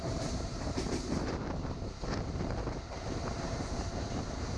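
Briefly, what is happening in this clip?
Mumbai suburban electric local train accelerating, heard from an open doorway: its traction motors whine.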